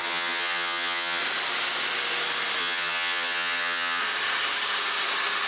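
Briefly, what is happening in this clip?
Belt grinder running with steel pressed against the abrasive belt.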